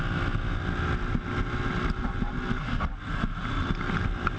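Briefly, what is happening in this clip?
PGO buggy's engine running on the move, its pitch rising and falling with the throttle, heard close up from on board, with jolts and knocks from the chassis over a rough dirt track.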